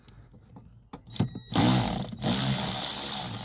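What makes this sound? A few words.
cordless ratchet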